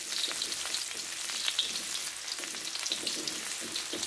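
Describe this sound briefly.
Sliced garlic and shallots sizzling in hot oil in a metal wok, with a spatula scraping and tapping against the pan as they are stirred.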